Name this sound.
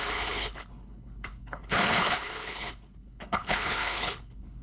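cordless drill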